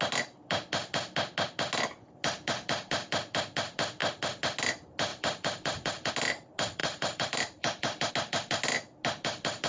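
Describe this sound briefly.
Hand hammer striking a red-hot 3/8-inch square mild steel bar on an anvil, drawing out a long square taper.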